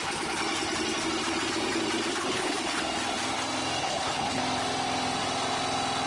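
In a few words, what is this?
lawn mower engine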